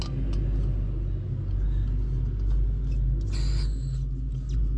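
A steady low rumble and hum throughout, over small metal clicks as a camping gas-stove burner is screwed onto its gas canister, with a short hiss about three and a half seconds in.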